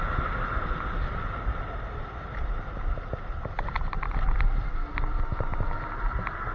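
Electric scooter riding fast: wind rumbles on the microphone over a steady high whine, with scattered clicks and rattles from bumps in the road, most of them about four to five seconds in.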